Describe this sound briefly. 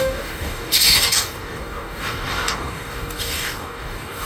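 Clothes hangers scraping and clicking along a metal clothing rail as garments are pushed aside one by one, with fabric rustling.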